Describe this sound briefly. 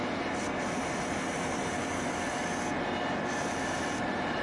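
Amtrak ACS-64 electric locomotive and its train rolling in along the platform track, steel wheels squealing on the rails with steady high-pitched tones over a loud rumble.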